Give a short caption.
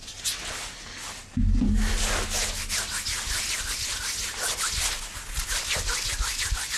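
Hair gel being rubbed and worked with the fingers close to the microphone: scattered soft sticky clicks.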